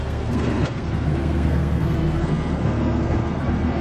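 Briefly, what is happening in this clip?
Motorboat water taxi passing close by a gondola, its engine running with a steady low hum over the rush of water.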